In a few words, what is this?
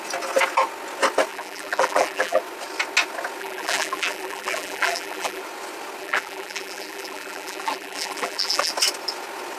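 moped parts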